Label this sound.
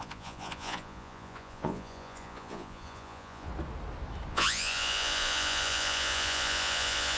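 power tool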